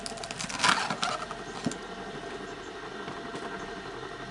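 Homemade screw-cone log splitter running on its 3 kW three-phase electric motor through two V-belts, a steady machine hum with a held tone. About a second in there is a loud rough burst as the spinning cone bites into and splits a log, then a short sharp knock just before two seconds.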